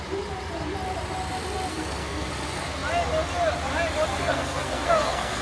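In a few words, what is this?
voices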